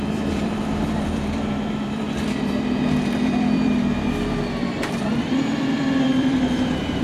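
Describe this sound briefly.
Cummins diesel engine and Voith four-speed automatic drivetrain of a MAN 18.240LF single-deck bus, heard from inside the passenger cabin while under way. The engine note rises and falls.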